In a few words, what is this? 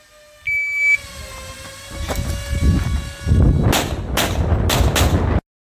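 handgun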